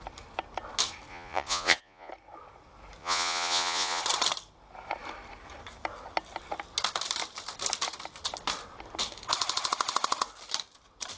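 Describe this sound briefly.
Airsoft guns firing.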